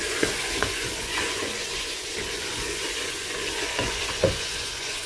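Lamb pieces with onion and garlic sizzling steadily in hot oil in an aluminium pressure cooker as they are browned. A plastic spoon stirs them and clicks against the pot now and then.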